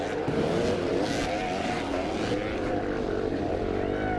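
Several dirt bike engines, a small KLX110 pit bike among full-size enduro bikes, revving hard as the riders pull away together at a race start. One engine revs up sharply near the end.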